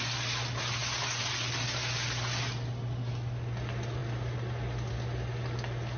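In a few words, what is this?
aluminium foil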